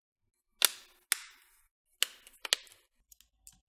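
Plastic snap clips of a Toshiba Satellite C50 laptop's bottom cover clicking into place as its edges are pressed down: four sharp snaps, then a few faint ticks near the end. The clicking is normal and means the cover is seating onto the chassis.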